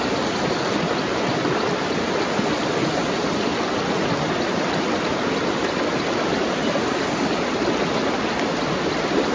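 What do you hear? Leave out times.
River water rushing and burbling steadily over stones, an even, unbroken flow.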